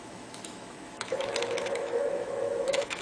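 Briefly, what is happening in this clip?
Scattered, irregular clicks from a computer mouse and keyboard.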